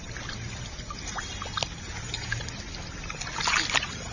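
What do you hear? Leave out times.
Hands splashing and sloshing through shallow, muddy river water while groping for fish, with birds chirping in the background.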